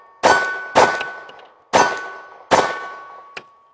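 Four shots from a Kahr Arms CM9 9mm pistol, the first two close together, all within about two and a half seconds. Each shot is followed by a metallic ring, from the steel target being hit, that lingers after the last shot. A short faint click comes near the end.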